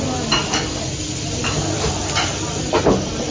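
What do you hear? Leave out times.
Knife slicing a grilled steak on a cutting board, with a few sharp knocks of the blade against the board.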